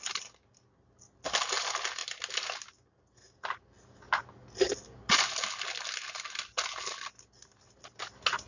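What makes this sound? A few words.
chip bag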